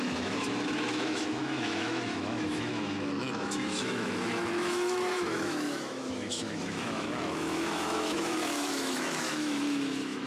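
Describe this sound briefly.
Sportsman stock car engines racing on a short oval, two cars running close together. The engine note climbs on the straights and drops as they lift for the turns, over and over.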